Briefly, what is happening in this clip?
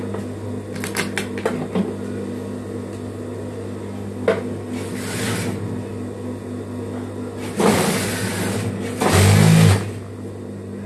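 Industrial lockstitch sewing machine: its motor hums steadily while the garment is stitched in several short, louder bursts. Scattered light clicks and rustles come from the satin fabric being handled and turned between runs.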